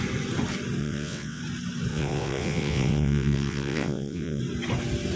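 Hydraulic excavator's diesel engine running steadily while it digs.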